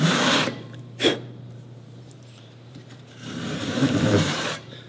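Dovetail saw used as a dado saw, taking the last strokes to deepen a dado wall in a wooden board. There is a stretch of sawing at the start and another about three and a half seconds in, with a sharp click about a second in.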